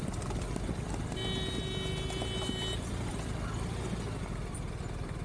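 Adventure motorcycle engine running at low speed on a muddy dirt road, with a steady rumble throughout. A steady tone sounds over it for about a second and a half, starting just over a second in.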